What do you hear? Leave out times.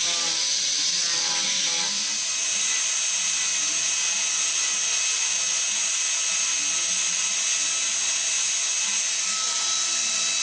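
Hand-held electric angle grinders fitted with wood-carving and sanding attachments running against wood, a steady high-pitched whine over a hiss of abrading.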